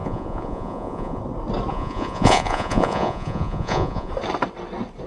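Car crash heard from inside a following car over steady road noise: one loud bang about two and a half seconds in, then a string of smaller knocks and clatters as the crashed car rolls onto its roof and debris scatters across the road.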